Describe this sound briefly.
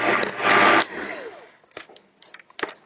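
An electric hand mixer runs steadily, its wire beaters whipping egg whites and sugar to a stiff meringue in a glass bowl.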